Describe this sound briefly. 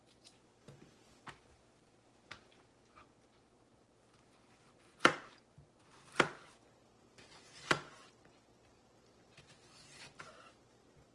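Kitchen knife slicing peeled green tomatoes thin on a plastic cutting board: irregular sharp knocks of the blade against the board.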